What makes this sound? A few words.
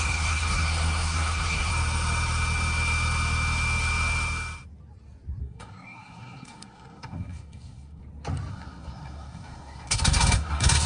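aircraft engine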